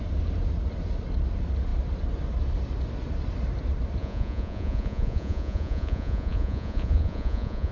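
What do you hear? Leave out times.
Freight train crossing a steel girder bridge.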